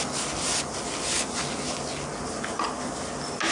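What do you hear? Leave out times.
Fabric sleep eye mask with built-in headphones being handled and unfolded: a run of soft rustling and rubbing of cloth, with a couple of sharp clicks.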